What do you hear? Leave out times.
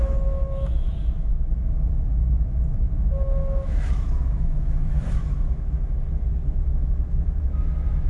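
Steady low engine and road rumble inside a moving car's cabin, broken by five short vehicle-horn toots.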